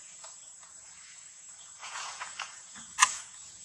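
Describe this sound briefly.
Dry leaf litter rustling and crunching as macaques scamper through it, with two sharp cracks.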